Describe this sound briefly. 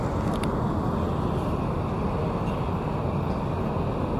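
Busy city road traffic: a steady rumble of passing vehicles.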